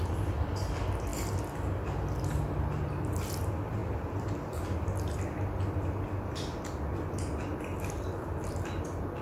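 Wet chewing and mouth sounds of someone eating fried flat rice noodles (kwetiau goreng), with scattered light clicks of a fork and spoon, over a steady background hiss and low hum.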